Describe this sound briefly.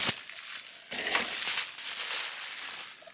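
Corrugated cardboard box being opened by hand, its flaps rubbing and scraping, with bubble-wrap packing crinkling and rustling.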